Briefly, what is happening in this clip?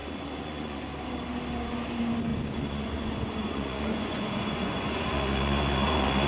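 TGV trainset running slowly beneath an overbridge, its rumble growing louder as it comes close and passes under, with a steady high whine that slowly drops in pitch.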